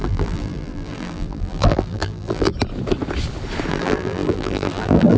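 Clear plastic compartment tackle box being handled: sharp plastic clicks and rattles as it is opened and lifted, over steady wind noise on the microphone, with a louder bump near the end as it is moved aside.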